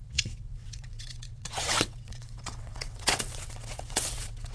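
Plastic shrink-wrap being torn off a sealed hobby box of baseball cards, in several short ripping and crinkling bursts, the longest about two seconds in.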